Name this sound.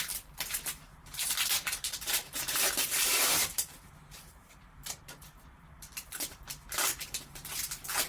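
card pack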